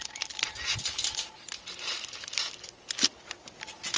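Aluminium foil crinkling in scattered small crackles as a thermometer probe is pushed through a foil-wrapped rib and the parcel is handled.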